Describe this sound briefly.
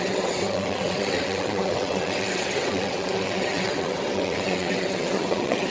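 Empty Canadian Pacific covered hopper grain cars rolling past close by.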